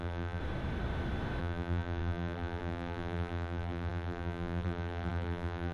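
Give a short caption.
Steady cabin noise of an Embraer Phenom 300 twin-engine jet in the climb: an even rush of airflow and engine noise with a thin, constant high whine running through it.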